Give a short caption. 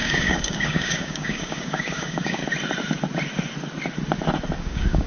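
Traxxas Erevo 2.0 RC monster truck running: a short high electric motor whine and many small uneven clicks and crunches of the tyres and chassis on the ground, getting quieter.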